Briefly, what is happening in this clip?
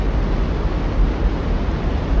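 Steady rushing roar of white water pouring below a river dam, with a low rumble of wind on the microphone.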